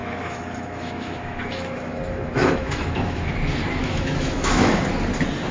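Elevator in use: a low rumble from the moving car sets in about two seconds in, with brief swooshes as its sliding doors move.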